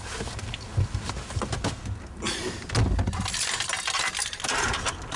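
Handling noises inside a car cabin: a door shutting with heavy thumps, about a second in and again near the middle, with clicks and rustling of keys and clothing between.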